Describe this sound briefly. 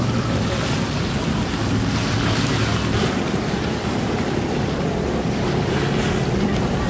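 Outdoor ambience among anchored boats: wind buffeting the microphone and water moving, over a low steady hum like idling boat engines.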